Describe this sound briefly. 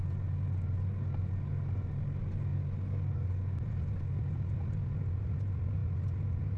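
John Deere tractor's diesel engine running steadily under load while pulling a tandem disc harrow through tilled soil.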